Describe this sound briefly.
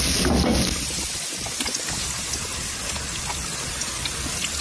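Pancake batter deep-frying in hot oil, which is sizzling and bubbling steadily with scattered small crackles.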